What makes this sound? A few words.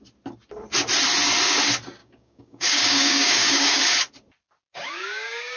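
power drill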